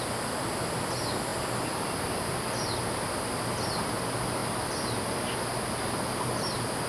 桃米巷, 埔里鎮桃米里 - Bird calls
In the morning, Bird calls, The sound of water streams
Zoom H2n MS+XY
Nantou County, Puli Township, 桃米巷11-3號